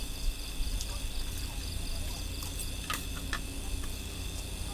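Steady chirring of insects, with a few sharp clicks or knocks, the loudest a little past three seconds in and another about half a second after.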